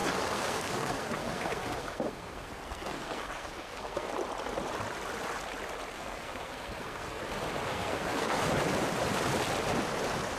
科蹄澳, Nangan Township - Waves and tides
On the rocky shore, Sound of the waves
Zoom H6+ Rode NT4